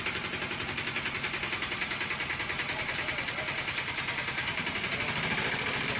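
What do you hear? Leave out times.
Audience applause.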